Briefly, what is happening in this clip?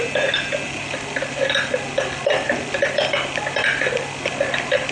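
The last of the tomato purée being shaken out of an upturned glass bottle over a steel pot: a string of irregular light clinks, taps and glugs.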